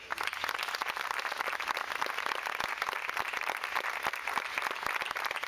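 Audience applauding, with dense, even clapping that begins right after the introduction.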